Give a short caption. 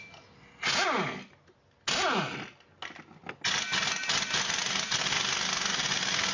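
Pneumatic wrench driving jacking bolts into a pulley hub: a few short bursts that spin down in pitch.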